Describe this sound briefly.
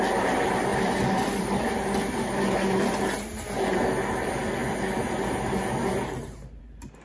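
Electric hand blender running steadily in a glass jug of eggs and seasonings, whipping air into the egg mixture.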